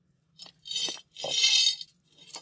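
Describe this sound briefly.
Hammer striking a steel chisel and the rusted metal fittings of a sword hilt, breaking away its rotted wooden grip.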